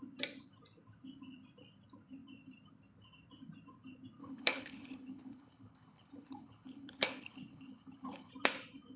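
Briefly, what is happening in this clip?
Kitchen knife slicing bitter gourd into long thin strips.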